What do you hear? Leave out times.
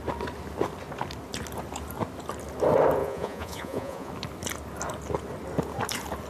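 Eating by hand: fingers mixing and squishing rice and dal on a steel plate, and close-up chewing. Small clicky mouth and food noises run throughout, with a few louder bursts.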